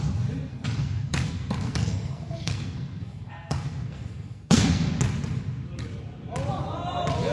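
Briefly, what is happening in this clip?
A volleyball being struck and bouncing on a hardwood gym floor.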